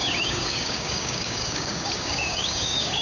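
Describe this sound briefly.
Early-morning dawn chorus of wild birds.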